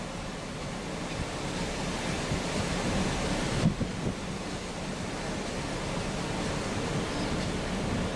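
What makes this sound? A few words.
wind and waves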